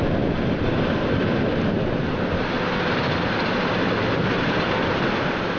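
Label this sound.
jet engine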